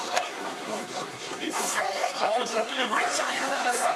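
A crowd of people talking and calling out over one another, several voices at once.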